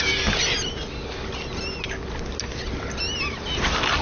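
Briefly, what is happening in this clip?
Seabirds calling over a feeding frenzy of fish and bait fish, many short, sharp, repeated calls scattered throughout, with a steady low hum underneath.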